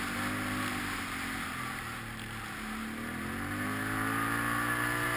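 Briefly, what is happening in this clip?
Quad bike (ATV) engine running under way on a dirt track.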